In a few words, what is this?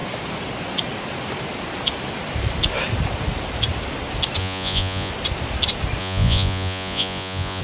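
ambience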